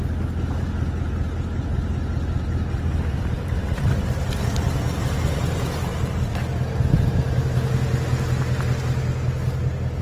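2019 Ford Mustang Bullitt's 5.0-litre V8 idling steadily, heard from beside the parked car, briefly louder about six and a half seconds in.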